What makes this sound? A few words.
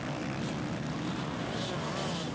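motorcycle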